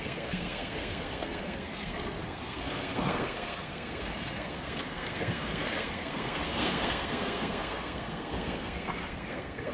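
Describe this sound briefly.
Calm sea water lapping in the shallows of a sandy beach, a steady wash that swells louder a few times, with wind on the microphone.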